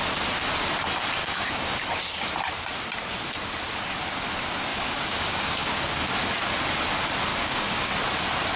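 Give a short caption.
Chopsticks and dishes clicking and knocking.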